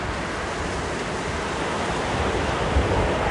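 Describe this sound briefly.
Boeing 737-800's CFM56 jet engines running at taxi power, a steady rushing noise that grows louder as the airliner turns toward the microphone. Wind buffets the microphone.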